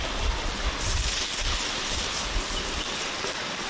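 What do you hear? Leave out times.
Octopus and tomato curry simmering in a wide earthenware pan over a wood fire.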